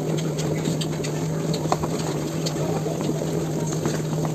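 Ground cashew and onion masala paste frying in hot oil in a nonstick kadai, sizzling faintly with small irregular crackles and pops as it is stirred with a wooden spatula.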